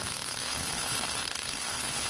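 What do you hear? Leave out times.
Electric arc welding of an exhaust flex pipe into the exhaust pipe: a steady crackling hiss from the arc.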